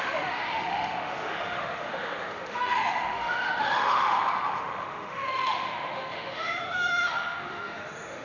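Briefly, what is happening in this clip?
Basketball game sounds in a large gym: a ball bouncing on the hardwood court and the thuds of play, mixed with players and spectators calling out and talking throughout.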